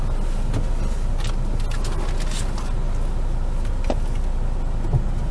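Steady low hum of a car idling, heard from inside the cabin, with scattered small clicks and rustles and a few short knocks from things being handled in the car.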